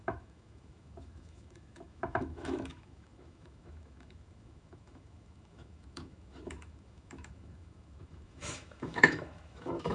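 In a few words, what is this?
tool handling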